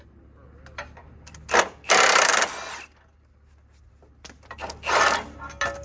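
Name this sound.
impact wrench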